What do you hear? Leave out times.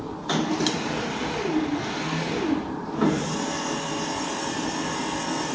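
Electric steering actuator of a large 1:2.5-scale MAZ-537 model, its motor whining as the radio control turns the front wheels.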